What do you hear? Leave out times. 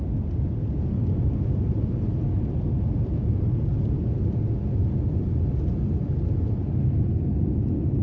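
Airliner cabin noise during the landing rollout.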